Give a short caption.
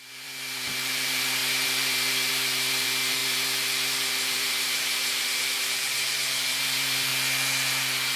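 Electric orbital sander running steadily and sanding plywood edges, a hum with a rushing grit sound.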